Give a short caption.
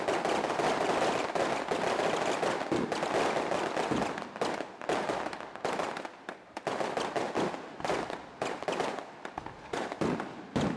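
Aerial fireworks display.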